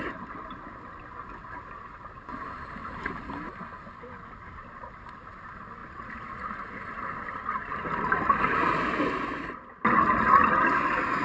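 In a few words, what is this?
scuba bubbles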